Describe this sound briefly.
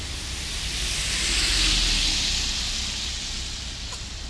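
A car passing on the rain-soaked road.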